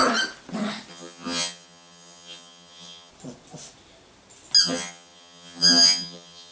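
A papillon dog's short growls and barks while it plays with a rubber toy: three quick bursts at the start, a lull with faint sounds, then two sharper yaps near the end.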